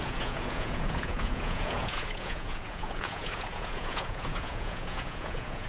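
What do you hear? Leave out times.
Steady wind rushing and buffeting the microphone, with a heavy low rumble and gusty crackles, over water washing around a moored yacht.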